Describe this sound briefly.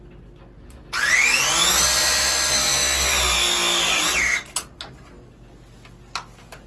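Battery-powered pipe press tool crimping copper press fittings.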